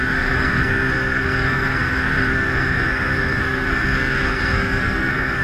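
Small outboard motor on a narrow jon boat running at a steady cruising speed: a constant drone over a rough low rumble of hull and water, with no change in pitch.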